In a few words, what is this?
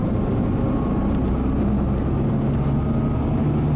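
bus engine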